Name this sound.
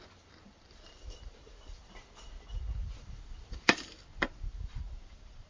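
handling noise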